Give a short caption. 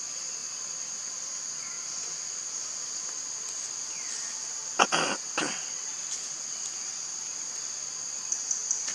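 Steady high-pitched drone of insects in the forest canopy, held on two close tones. A few short clicks sound over it.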